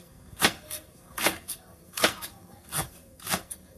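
Kitchen knife chopping through a green onion and knocking on the cutting board, one cut about every three-quarters of a second.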